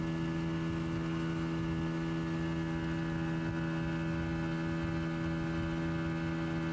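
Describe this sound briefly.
Boat engine running at a constant speed: a steady, unchanging drone with a low rumble underneath.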